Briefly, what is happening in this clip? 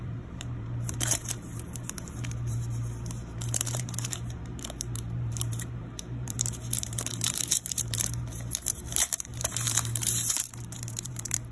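Foil Pokémon booster pack wrapper crinkling and crackling in the hands as it is handled and torn open.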